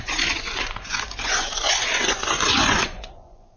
Slow Ripping Of Some Paper 3
Slow ripping sound of some paper.
tear, paper, tearing, ripping, slow, rip